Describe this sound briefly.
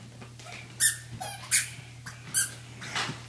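Squeaky toddler shoes letting out a short, high squeak with each step as a small child walks.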